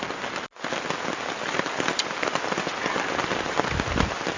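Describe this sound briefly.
Steady rain pattering on leaves and the forest floor, a dense hiss full of small drop ticks.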